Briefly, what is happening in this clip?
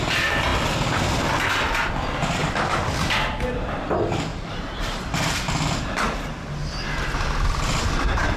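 Foam-dart blaster fire during a Nerf game: irregular clicks and knocks.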